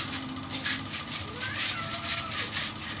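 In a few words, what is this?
massage rubbing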